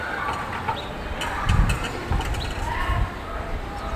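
Long aluminium window-frame sections shifted on a worktable: light metal scraping and clicking, with a few low thumps about two to three seconds in.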